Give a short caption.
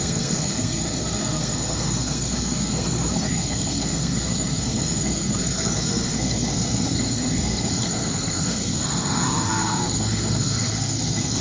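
Night-time insect chorus.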